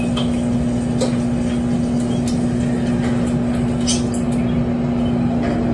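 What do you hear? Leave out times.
Small countertop microwave oven running: a steady hum.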